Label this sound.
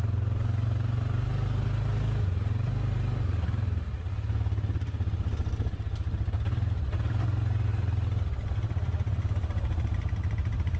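vehicle engine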